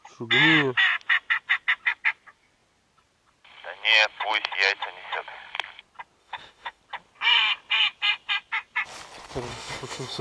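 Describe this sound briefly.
Ducks quacking in several bursts of fast, repeated short calls, with sparser single quacks between the bursts.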